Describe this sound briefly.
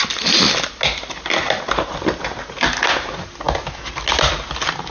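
Trading cards and foil pack wrappers handled close up: irregular crinkling and rustling with light clicks and taps of card stock.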